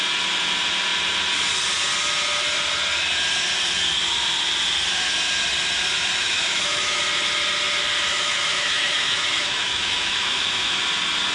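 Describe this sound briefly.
Belt grinder running with a small steel knife blade pressed to the moving abrasive belt, grinding the bevel.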